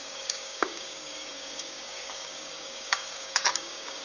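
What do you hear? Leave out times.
Irregular light clicks and taps of a metal spoon against a metal tray as hands work rice filling onto cabbage leaves, over a faint steady hum.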